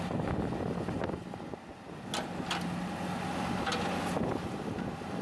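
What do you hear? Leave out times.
Bobcat 337G compact excavator's Kubota V2003 four-cylinder diesel running steadily while the boom and bucket are worked.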